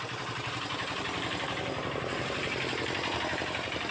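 A small engine running steadily at idle, with an even, rapid pulse.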